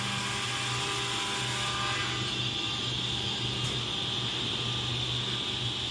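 Automatic edge banding machine running: a steady low motor hum with a higher hiss above it, unbroken throughout.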